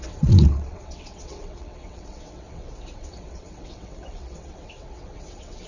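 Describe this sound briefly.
Water splashing and sloshing in a plastic basin as hands work in it.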